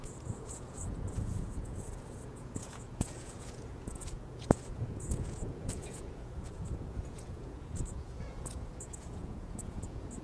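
Outdoor background noise: a steady low rumble with scattered faint high ticks, and one sharp click about four and a half seconds in.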